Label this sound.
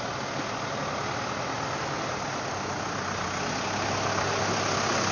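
vehicle engine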